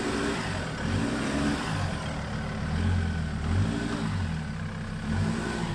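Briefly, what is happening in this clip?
Mazda BT-50 four-wheel drive crawling up a rutted rocky climb, its engine revving up and easing off again and again.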